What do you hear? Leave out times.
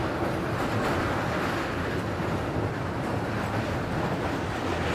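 Passenger train running at speed, heard at an open door: steady wheel and rail noise with clickety-clack over the rail joints.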